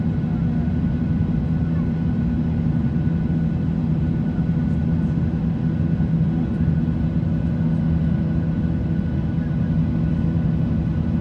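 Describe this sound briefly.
Steady cabin noise inside a Boeing 737-800 climbing out after takeoff: the drone of its CFM56 jet engines and the rush of airflow over the fuselage, with a few faint steady tones over a deep hum.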